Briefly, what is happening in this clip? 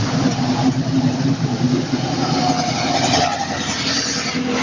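Classic cars driving past one after another, their engines running at low speed, with tyres hissing on the wet road.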